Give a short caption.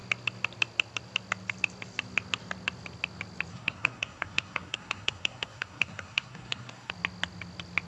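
Squirrel calling.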